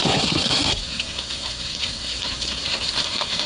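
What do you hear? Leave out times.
Hoofbeats of several horses on dirt.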